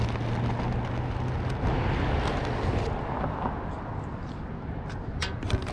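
Street traffic at an intersection: cars passing and running at the lights, with wind on the microphone. The traffic swells for a moment in the middle, and a few sharp clicks come near the end.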